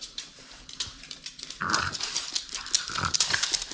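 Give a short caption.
French bulldog making many short, irregular noises as it plays over a red rubber ring toy, ending with it biting and tugging on the toy while a person holds the other side.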